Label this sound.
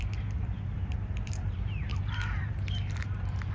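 crow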